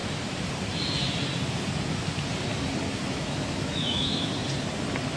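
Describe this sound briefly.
Steady outdoor background hiss.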